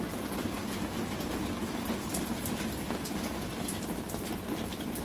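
Steady rain with a low, even rumble and scattered drops ticking.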